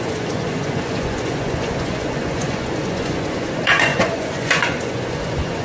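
Steady hiss of background noise, with a couple of short sharp clicks about three and a half and four and a half seconds in.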